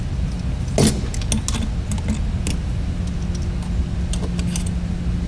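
Light clicks and rattles of a carbon-fibre FPV drone frame and its small parts being handled on a bench, with one sharp knock about a second in.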